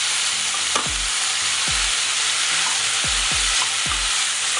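Green beans sizzling as they fry in oil in a kadhai while being stirred with a spatula. A low thud recurs about once a second over the steady sizzle.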